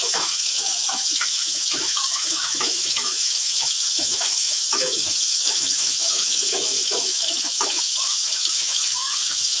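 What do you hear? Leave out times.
Tilapia pieces frying in hot oil in a kadai: a steady sizzle with scattered crackles and pops, and a metal spatula now and then turning the fish in the pan.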